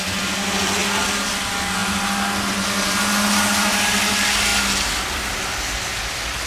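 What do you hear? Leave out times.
Model freight train running on a layout: the locomotives' motors hum steadily while the wheels of the long string of cars rattle over the track.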